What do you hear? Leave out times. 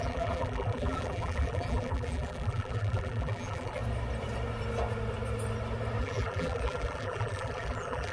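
Heavy diesel earthmoving machinery running steadily.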